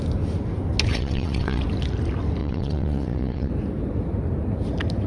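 Steady low rumble of wind and water around a small wooden boat being poled along, with a few faint clicks.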